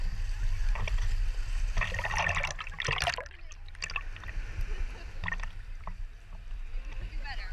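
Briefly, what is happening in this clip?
Ocean waves and water sloshing and splashing around a GoPro held at the surface in the surf, with the camera dipping into and out of the water. The noise surges and fades unevenly, broken by a few sharp knocks.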